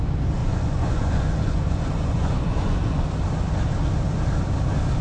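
Steady low drone of a semi truck cruising at highway speed, heard inside the cab: the diesel engine's hum mixed with road and tyre rumble.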